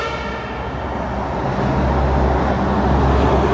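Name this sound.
siren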